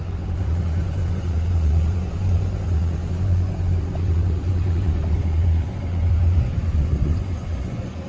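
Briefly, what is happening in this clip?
A car engine idling with a steady low rumble that pulses unevenly.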